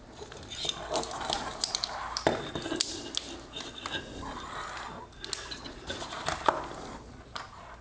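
Plastic connectors and bundled wires of a car headlight wiring harness being handled on a wooden workbench: irregular rustling with many small clicks and knocks, two sharper knocks about two and a half seconds in and about six and a half seconds in.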